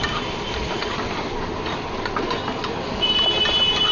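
Steel spatula tapping and scraping on a flat iron tawa while chaat is chopped and mixed, as a string of sharp clicks. About three seconds in, a steady high ringing tone sets in and carries on.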